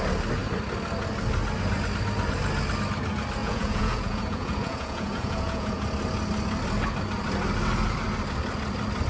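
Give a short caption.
Skip loader lorry's diesel engine running steadily.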